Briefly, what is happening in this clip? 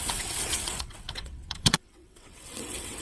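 Keyboard typing clicks: a run of light taps.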